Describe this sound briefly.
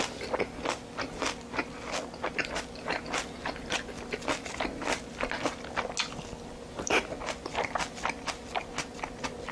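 Close-miked chewing and biting of a person eating, a steady run of wet mouth clicks and smacks.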